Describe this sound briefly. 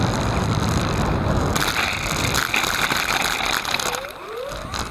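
Wind rushing over the onboard camera of a radio-controlled Edge 540 model plane flying low, with a faint high motor whine.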